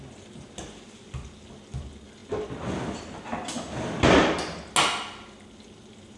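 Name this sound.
oranges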